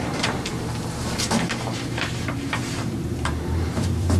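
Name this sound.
clicks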